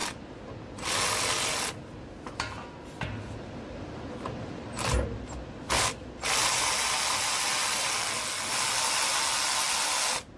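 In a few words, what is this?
powered ratchet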